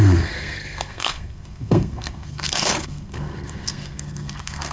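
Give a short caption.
A foil trading-card pack torn open by gloved hands.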